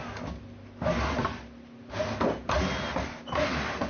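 Electric drive motors of a homemade remote-control power-wheelchair-base vehicle whining in several short bursts as it is driven and turned on carpet.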